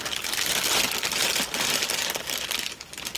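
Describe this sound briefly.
Clear plastic bag crinkling and rustling irregularly as it is handled and pulled open.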